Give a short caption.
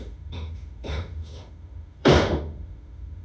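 A spoon clinking and knocking against a saucepan as blueberries and sugar are stirred on the stove: about six separate knocks spread out.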